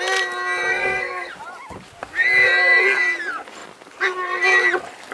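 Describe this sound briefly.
Warthog squealing in distress while African wild dogs bite and hold it.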